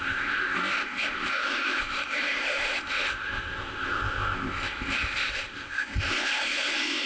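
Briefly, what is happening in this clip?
Arctic Cat snocross race snowmobile's two-stroke engine revving hard and falling off again and again as it is raced around the track.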